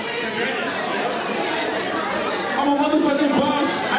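A man's voice through a handheld microphone and PA, with crowd chatter around it.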